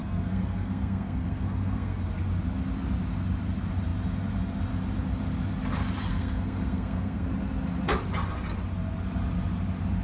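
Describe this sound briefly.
John Deere 330 excavator's diesel engine running steadily, heard from inside the cab.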